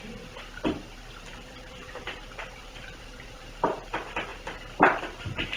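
Kittens playing: faint, irregular taps, scuffles and soft knocks, one about half a second in and a cluster over the last three seconds.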